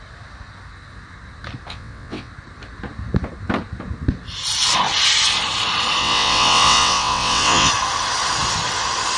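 Compressed air hissing steadily from an air nozzle, starting about halfway through after a few light taps, as it is pushed into the ports of a Detroit DD15 diesel cylinder head wetted with soapy water: a leak test to find valves not sealing on their seats.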